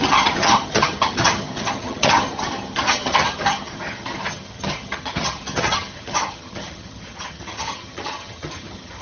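Footsteps on a hard shop floor walking away, about two steps a second, growing steadily fainter until only faint ticks remain near the end.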